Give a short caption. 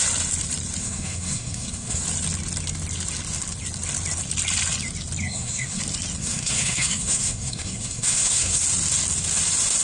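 Thin plastic carrier bag rustling and crinkling in short bursts, a dozen or so times, as it is handled, over a faint low steady hum.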